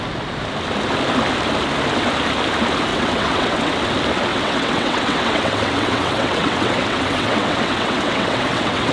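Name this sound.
running water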